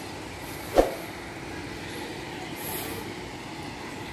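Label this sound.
ambient noise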